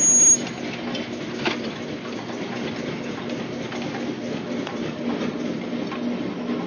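Massey Ferguson large square baler running through a tie cycle: steady mechanical running with rattling and clanking from the needle and knotter drive, and a sharp knock about one and a half seconds in.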